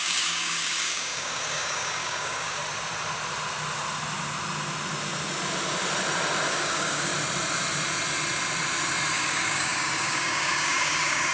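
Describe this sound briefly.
Airbus A320-214 airliner's twin CFM56 jet engines running as it rolls out along the runway after landing.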